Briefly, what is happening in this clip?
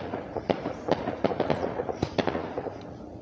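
Fireworks going off: an irregular string of sharp pops and crackles.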